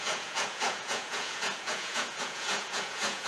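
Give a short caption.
Steam locomotive working as it approaches, its exhaust beating in a quick, even rhythm with hissing steam. The sound grows steadily louder throughout. The engine is a 1907 Baldwin 0-6-0 tank-style switcher, No. 58.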